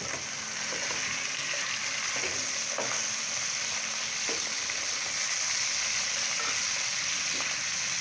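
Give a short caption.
Raw chicken pieces sizzling in hot oil with browned onions in a metal pot.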